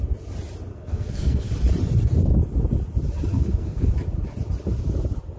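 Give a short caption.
Wind buffeting the phone's microphone.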